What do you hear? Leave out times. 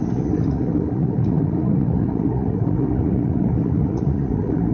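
Steady cabin roar of an Airbus A320 in flight, engine and airflow noise heard from a seat over the wing.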